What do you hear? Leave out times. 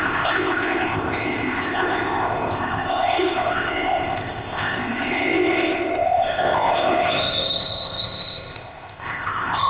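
Basketball game in a large gym: a ball bouncing on the wooden court, with a few sharper, louder knocks, and players and spectators calling out throughout.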